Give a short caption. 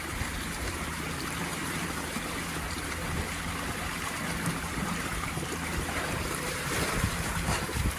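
A small boat under way: water rushing and splashing along the hull over a steady low hum.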